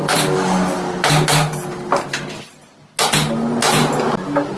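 Sharp knocks and taps of woodworking, mostly in quick pairs, over a low steady hum; the sound drops out briefly about three seconds in.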